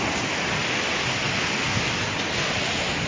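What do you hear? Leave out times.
Small waves breaking and washing up a sandy beach: a steady surf noise.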